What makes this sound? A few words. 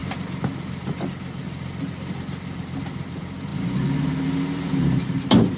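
car engine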